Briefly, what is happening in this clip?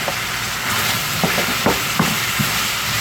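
Chopped bell peppers and onions sizzling in a hot wok with garlic, stirred with a wooden spatula that knocks and scrapes against the pan. The frying is a steady hiss.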